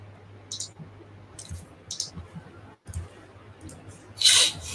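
Scattered, faint computer mouse clicks, with a louder brief rustling hiss about four and a half seconds in, over a faint steady low hum.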